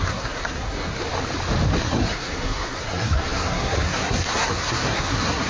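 River current rushing and splashing against a canoe hull and around a person's legs as he wades it upstream, with wind buffeting the microphone in low rumbles.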